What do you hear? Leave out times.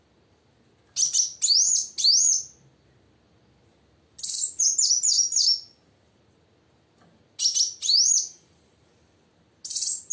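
Female kolibri wulung (a sunbird) singing vigorously.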